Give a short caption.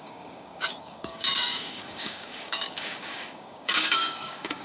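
The stainless steel plates of a folding Firebox stove clinking and clicking as they are slotted together.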